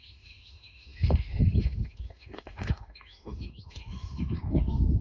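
Small birds chirping repeatedly throughout. Over them, loud low rumbling and rustling comes a little over a second in and again through the second half, as a storm-tilted potted plant is handled and pulled upright.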